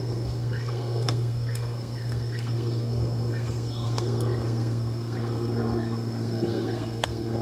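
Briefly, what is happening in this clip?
Birds chirping and calling over a steady high-pitched tone.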